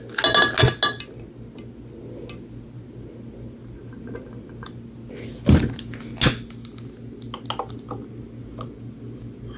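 Glass candle jars and their lids clinking and knocking on a granite countertop while a long utility lighter is used, with a cluster of clicks and clinks at the start and two sharp knocks about five and a half seconds in. A faint steady hum sits underneath.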